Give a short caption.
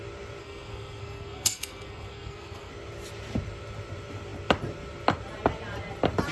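Sharp metallic knocks of a metal bar on a metal moulding flask as sand is packed and struck off for a casting mould.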